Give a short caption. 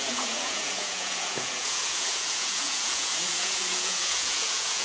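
Small jungle waterfall pouring into a pool.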